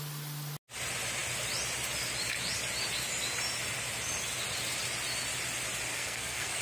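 Steady outdoor background hiss with a low hum and a few faint, short, high chirps, interrupted by a sudden brief dropout about half a second in where the recording cuts.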